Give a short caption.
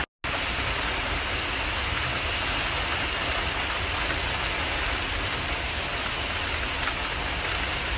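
Heavy rain falling steadily with a constant hiss.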